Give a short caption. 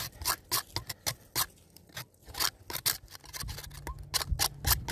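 A knife shaving and scraping a wooden stick in quick, repeated strokes.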